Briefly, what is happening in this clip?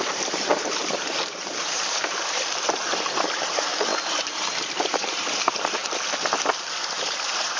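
Water rushing and splashing steadily along the hulls of a Hobie sailing trimaran kayak under way in choppy water, with frequent short splashes.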